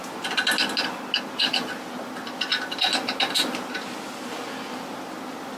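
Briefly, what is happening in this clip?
Metal clinks and clicks from a steel nut being threaded onto a spindle by hand and tightened with drill bits set in its holes.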